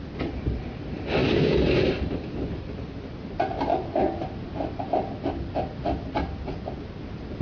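Screws on the sheet-metal heat box of a Tecumseh HSK70 engine being snugged up with a screwdriver: a run of light, irregular clicks and taps from the tool and screws, after a short burst of noise about one and a half seconds in.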